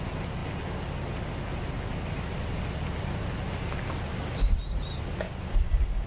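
A long-haired kitten chewing and tearing at a rotisserie chicken: faint clicks of eating over a steady outdoor hiss. Several low bumps against the microphone come about four and a half to five and a half seconds in, and a couple of faint high chirps about one and a half seconds in.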